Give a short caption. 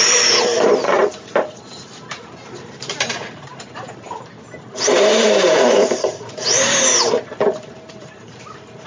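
Corded electric drill driving long wood screws into pine boards in a series of short bursts, the motor whine rising as it spins up and falling as it winds down each time. Short clicks and knocks come between the bursts.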